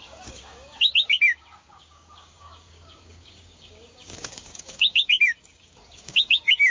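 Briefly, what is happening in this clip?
Red-whiskered bulbul calling.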